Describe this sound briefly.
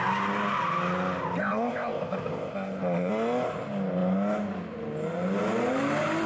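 BMW 3 Series (E36) sedan drift car, its engine revving up and down over and over.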